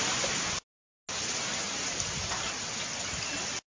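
A steady, even hiss of background noise, cut to complete silence twice for about half a second each.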